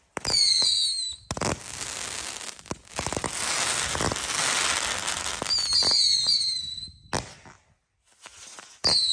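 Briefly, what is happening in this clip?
Ground-launched fireworks going off.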